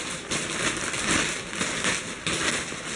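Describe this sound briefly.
Grey plastic poly mailer bag crinkling and crackling as it is pulled open by hand, with many irregular sharp crackles.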